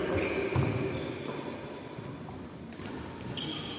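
Badminton rally: court shoes squeaking on the floor and footsteps thudding, with the sharp tap of a racket hitting the shuttlecock about three seconds in.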